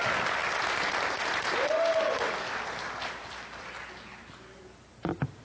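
Audience applauding, with one short rising-and-falling cheer about one and a half seconds in. The applause fades away over the next couple of seconds, and a few sharp knocks follow near the end.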